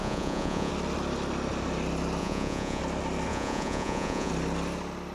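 Small engine of a wing mower (walk-behind levee mower) running steadily while mowing, with a slight drop in level about five seconds in.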